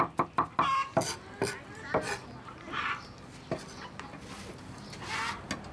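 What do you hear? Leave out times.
Knife chopping on a wooden chopping block.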